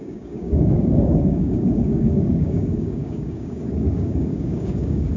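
Thunder rumbling over rain: a deep roll that surges up about half a second in, carries on, and swells again a few seconds later.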